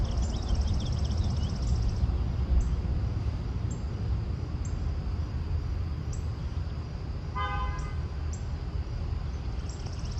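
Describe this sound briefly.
Outdoor yard ambience: a steady low rumble.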